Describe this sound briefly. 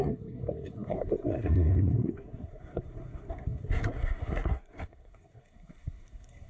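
Underwater sound of water rushing and gurgling against a camera housing, with irregular knocks and clicks as the diver moves.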